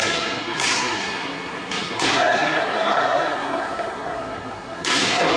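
Indoor hockey play: a few sharp knocks of stick on ball, echoing in a large hall.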